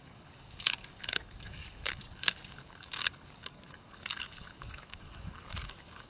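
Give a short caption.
Pitsky (pit bull–husky mix) dog chewing raw chicken on the bone.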